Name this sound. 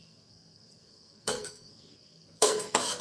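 serving ladle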